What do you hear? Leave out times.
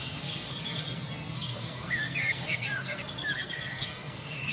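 A chorus of small songbirds chirping and twittering over a steady low rumble.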